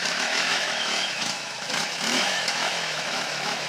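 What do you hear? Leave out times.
Motorcycle engine running low.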